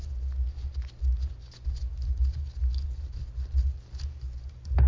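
Harbor Freight valve spring compressor being slowly unscrewed on a valve spring to ease the spring's pressure off: light scattered clicks and scraping of the tool's screw and jaws under gloved hands. One loud metallic knock comes about five seconds in.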